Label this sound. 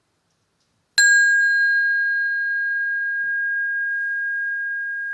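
bell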